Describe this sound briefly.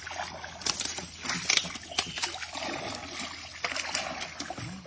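Wooden paddle stroking through the water beside a small wooden outrigger canoe: splashing and sloshing with scattered sharp knocks and clicks.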